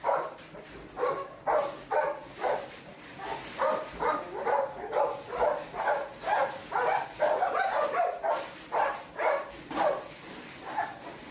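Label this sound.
dog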